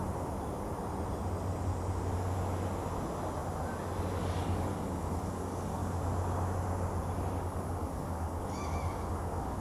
仁和步道, Hukou Township - under the high-speed railroads
under high-speed railroads, traffic sound, birds sound, Suona, Zoom H2n MS+XY
Hsinchu County, Taiwan